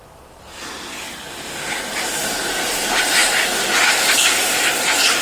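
Aerosol freeze spray hissing out through its thin extension straw into a steel bowl. It starts faintly about half a second in, grows louder, sputters sharply a few times, and cuts off near the end.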